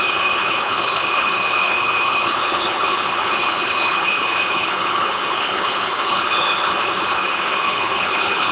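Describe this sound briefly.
High-speed dental air-turbine handpiece drilling into a molar: a steady hiss with a whine whose pitch wavers up and down as the bur cuts, and one fixed tone beneath it.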